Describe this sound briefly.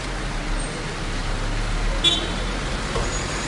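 Road traffic passing through a junction, a steady noise with a low rumble.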